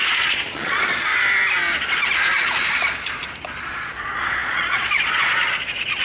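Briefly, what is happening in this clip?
Eurasian magpies chattering.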